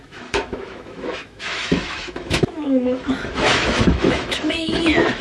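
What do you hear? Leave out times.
Sheet vinyl flooring being handled and laid over underlay.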